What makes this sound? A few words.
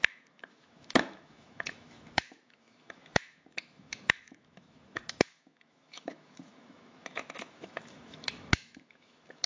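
multi-tool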